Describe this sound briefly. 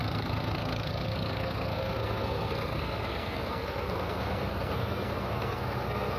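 Fiat 480 tractor's three-cylinder diesel engine running steadily, driving a threshing machine through its PTO shaft, with the thresher running at the same time.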